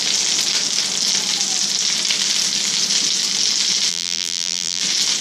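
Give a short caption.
Fish fingers sizzling steadily in a frying pan.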